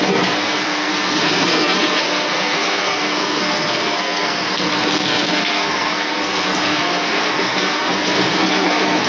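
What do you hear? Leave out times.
Upright vacuum cleaner running steadily with a motor whine while its brushroll sucks up shredded paper. Frequent light ticks and crackles come from the paper pieces going up the nozzle.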